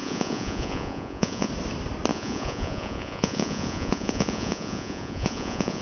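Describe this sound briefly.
Fireworks display: a continuous run of sharp bangs and crackling from bursting shells, with a crowd's voices underneath.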